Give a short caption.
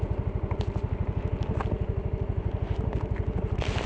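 Motorcycle engine running with an even, rapid low pulse.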